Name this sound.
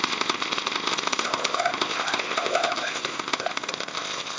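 dragster engine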